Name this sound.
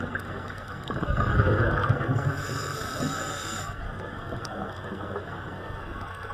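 scuba breathing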